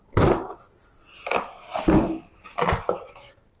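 Cardboard box being opened by hand: a sharp knock about a third of a second in, then three shorter, softer cardboard scrapes and taps as the lid and flaps are lifted.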